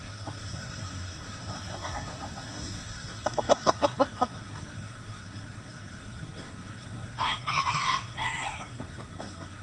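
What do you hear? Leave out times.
A flock of backyard hens clucking.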